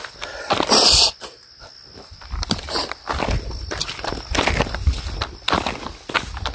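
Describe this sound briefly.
Footsteps of one person walking at a steady pace on a wet, stony dirt track, each step a short scuff or crunch of gravel and mud.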